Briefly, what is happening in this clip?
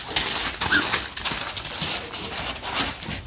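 Paws and footsteps crunching on ice-crusted sleet.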